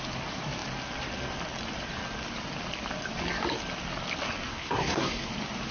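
A slotted metal spoon stirring saucy macaroni in a metal pan, with a few soft scrapes and clinks about three and a half and five seconds in, over a faint steady hiss.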